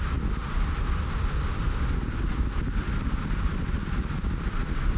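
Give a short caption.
A car on the move: steady road rumble, heaviest at the low end, with no distinct knocks or changes.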